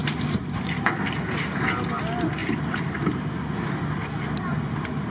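Indistinct background voices over a steady low hum, with scattered light clicks.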